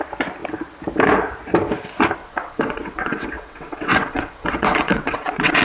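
Handling noise: irregular rustling and light knocks as leather dress shoes are moved about on their cardboard shoe box, growing busier in the last second or so.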